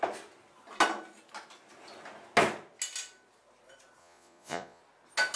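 Pots, pans and kitchen utensils clattering as they are handled at a kitchen counter: a string of separate knocks and clanks, some ringing briefly, the loudest about two and a half seconds in.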